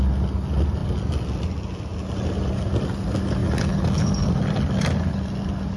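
Garden-railway model locomotive running along the track with a steady motor hum, and a few sharp clicks as it moves over the rails and pointwork.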